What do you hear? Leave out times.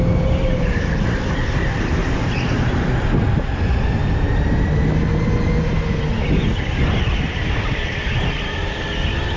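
Electric go-kart driven hard, heard from onboard: the motor's whine slowly rising and falling in pitch with speed over a steady rush of tyre and wind noise.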